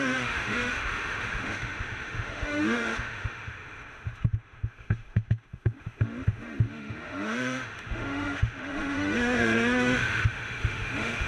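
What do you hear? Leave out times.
An off-road quad's engine, heard on board, revs up and down over and over as the throttle opens and closes and the rider shifts. Wind rushes across the microphone, and frequent knocks and rattles come from the rough dirt track.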